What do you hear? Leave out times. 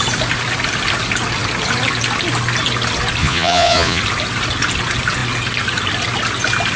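Water trickling and splashing steadily.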